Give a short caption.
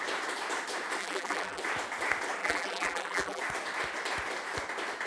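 Audience applause.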